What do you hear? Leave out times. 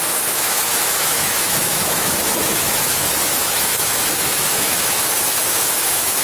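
Heavy rain pouring steadily onto a flooded street: a dense, even hiss.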